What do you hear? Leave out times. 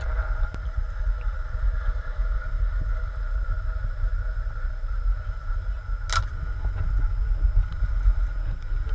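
Underwater sound picked up by a submerged camera: a steady low rumble with a faint hum on top, broken by about five sharp clicks.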